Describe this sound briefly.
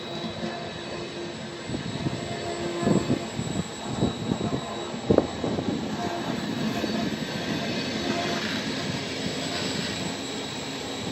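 Regional train of Vivalto double-deck coaches pulling out of the station, pushed by an E464 electric locomotive at the rear.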